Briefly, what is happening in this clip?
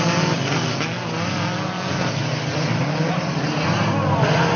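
Engines of several compact pickup race trucks running on a dirt track, a steady low engine drone with revs rising and falling, while people talk nearby.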